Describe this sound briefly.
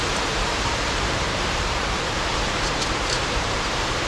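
Fast river running over rocky rapids: a steady, unbroken rush of water.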